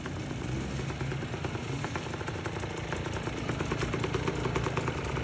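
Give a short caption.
Several enduro dirt-bike engines running.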